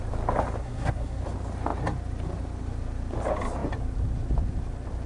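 Short-wheelbase Opel Frontera's engine running at low revs as it crawls off-road over rock, with irregular crunches and creaks from the tyres and chassis working over loose stones.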